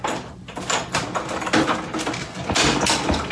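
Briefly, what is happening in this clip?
Stampin' Cut & Emboss hand-cranked die-cutting machine running a die and paper through its rollers.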